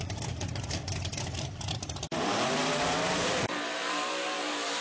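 Drag-race car engines in quick edited cuts: first a low engine note with crackling, then, a bit over two seconds in, an engine revving up with its pitch rising, then about a second later a steady high-revving note from a Chevrolet Nova drag car held at high revs during a burnout.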